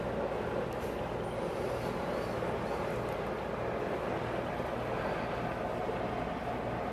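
Central heat-and-air unit running: a steady mechanical drone with a constant low hum underneath.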